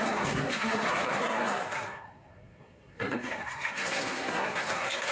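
Hydraulic excavator breaking down a concrete-block wall and its steel-mesh cage: repeated cracking, crashing and scraping of concrete and metal over the excavator's engine. A short quieter lull about one and a half seconds in, then the breaking resumes.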